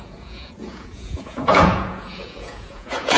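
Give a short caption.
Metal clunks and clicks from a planer thicknesser's guard bar and fence fittings being moved and locked by hand. Softer knocks come first.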